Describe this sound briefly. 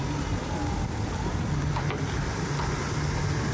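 Cummins turbo-diesel V8 of a Nissan Titan XD pickup running steadily under load as it pulls a cabin cruiser on its trailer up a boat ramp.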